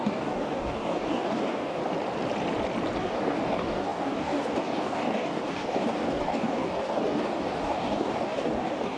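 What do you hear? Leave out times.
Shallow, rocky mountain stream rushing over stones in fast riffles: a steady, even rush of water.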